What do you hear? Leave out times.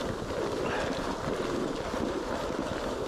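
Fat bike tires rolling over hard, squeaky snow in about −41 °C cold, a continuous crunching squeak, with wind on the microphone.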